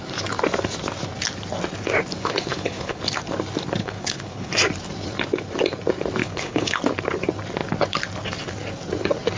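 Close-miked eating of a soft cream-filled pastry roll: biting and chewing, with many irregular mouth clicks and smacks.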